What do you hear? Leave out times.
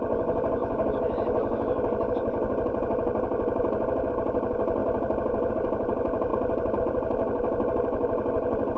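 Freshly overhauled motorcycle engine running steadily at low revs, idling for much of the time.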